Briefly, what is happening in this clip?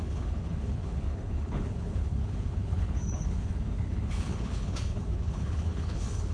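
Daimler Fleetline double-decker bus heard from inside the lower saloon, its rear-mounted diesel engine running with a steady low rumble as the bus drives.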